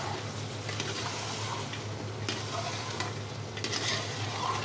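Lamb shank pieces, tomatoes and garlic sizzling in sesame oil in a large metal pot while a metal spoon stirs them, with a few sharp clinks of the spoon against the pot about halfway through.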